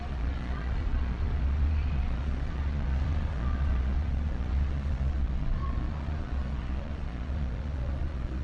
Cl., Medellín, Antioquia, Colombia - Baños Bloque 6
Descripción
Sonido tónico: líquidos
Señal sonora: Puertas cerrándose, canillas, inodoro
Micrófono dinámico (Celular)
Altura 1.20 cm
Duración 3:13
Grabado por Luis Miguel Henao y Daniel Zuluaga Pérez